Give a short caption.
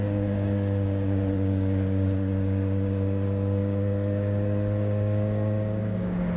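Motorcycle engine running under way at steady revs.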